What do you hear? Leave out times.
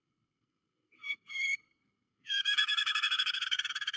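Prinia (prenjak) distress chatter, the 'kejepit' call of a caught or pinched bird.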